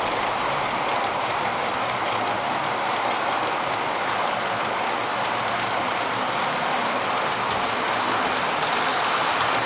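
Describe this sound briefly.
Model train running along the track.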